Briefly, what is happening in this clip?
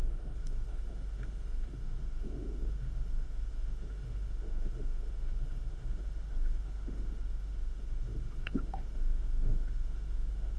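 Muffled low rumble of water moving around an underwater camera housing, with scattered faint clicks and ticks.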